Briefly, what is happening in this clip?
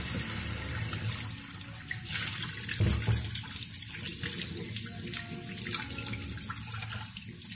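Kitchen tap running into a stainless steel sink, the water splashing over hands rinsing a piece of fish under the stream.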